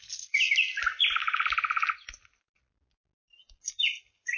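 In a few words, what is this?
bird call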